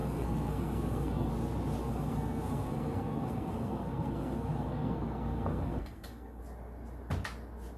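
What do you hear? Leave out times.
Cleaning inside a refrigerator: a cloth rubs steadily over the plastic interior.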